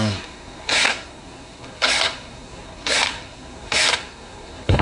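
Cordless drill with a step bit cutting ABS plastic in four short bursts about a second apart, opening out the screw holes of a motor guard. A sharp knock near the end is the loudest sound.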